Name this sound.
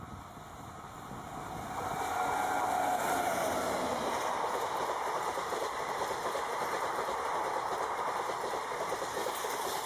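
train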